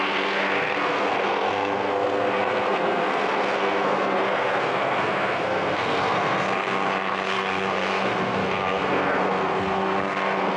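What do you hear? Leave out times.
Helicopter in flight: a steady, loud rotor and engine drone with a steady hum under it.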